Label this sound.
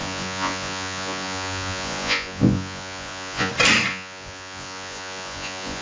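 hammer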